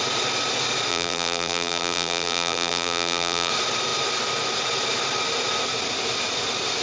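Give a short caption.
Steady jet engine noise.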